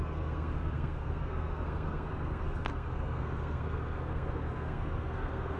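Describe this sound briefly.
Steady engine and road noise inside a vehicle's cab at highway speed: a constant low hum with a faint steady whine above it.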